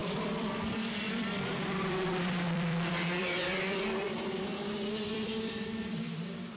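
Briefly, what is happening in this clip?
KZ2 shifter kart engines (125 cc two-stroke) running at racing speed, their pitch rising and falling through the corners. The sound is first heard from the onboard camera on the kart.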